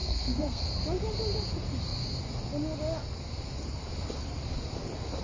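Insect chirping in a steady high pulse, about two chirps a second, that stops about two seconds in; faint voices murmur underneath.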